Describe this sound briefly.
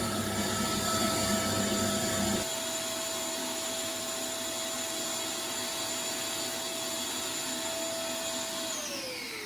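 An electric motor whines up to speed and runs at a steady pitch.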